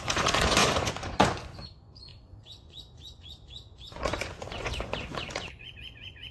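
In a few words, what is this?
plastic bag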